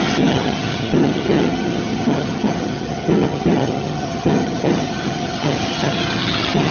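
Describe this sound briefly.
Meitetsu electric commuter train running past along the platform, its wheels clicking over the rail joints in a steady rhythm of paired clicks, with rumble and hiss between them.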